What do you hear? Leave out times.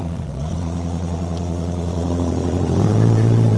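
Lifted 4x4 truck engines revving hard as the trucks churn through deep mud, the pitch climbing and falling with the throttle.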